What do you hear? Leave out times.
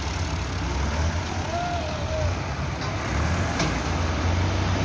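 Tractor diesel engines working hard under heavy load as one tractor, chained to a tractor stuck in sand, tries to drag it out.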